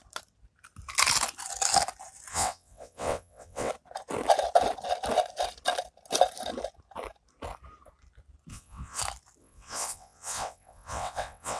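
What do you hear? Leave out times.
Potato crisps being crunched and chewed, in bouts of dense crunching separated by quieter pauses.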